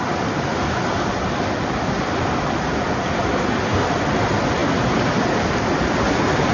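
Whitewater river rapids rushing: a steady, even noise of churning water that grows slightly louder toward the end.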